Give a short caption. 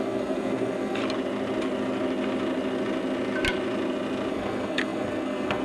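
Ridgid power tool motor running steadily, with a few sharp clicks.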